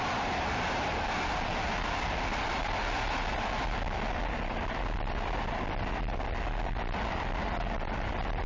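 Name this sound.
freight train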